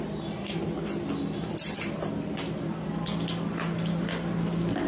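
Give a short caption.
Close-miked eating sounds: wet mouth clicks and smacks from chewing, with the soft squish of rice and curry gravy mixed by hand on a steel plate.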